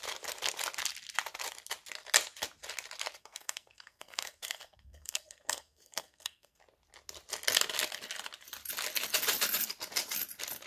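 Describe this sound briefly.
Small plastic bags crinkling in repeated bursts as they are squeezed and emptied of beads and sequins into a glass bowl, with a few sharp clicks in between.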